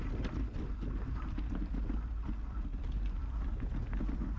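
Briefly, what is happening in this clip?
Mountain bike riding over a rough, rocky trail: a steady stream of irregular knocks and rattles as the tyres and bike hit stones, under a loud rumble of wind on the microphone.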